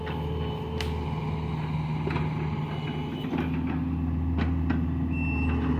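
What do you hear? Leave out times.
John Deere 50D compact excavator's diesel engine running steadily, swelling and easing as the hydraulics take load, with scattered knocks as the bucket tears out brush and soil.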